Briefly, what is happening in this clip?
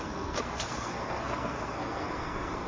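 Portable cassette gas burner running steadily under a pot of water being brought to the boil.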